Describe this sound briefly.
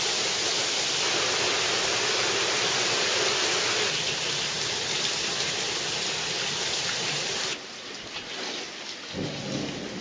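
Steady heavy rainfall hissing.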